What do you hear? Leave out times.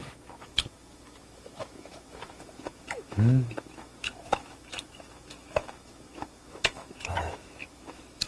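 Close-miked chewing of fermented skate (hongeo): irregular wet mouth clicks and small crunches.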